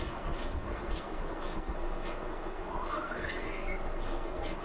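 Barber's scissors snipping hair about twice a second over a steady low rumble of background noise, with a short rising whistle-like tone about three seconds in.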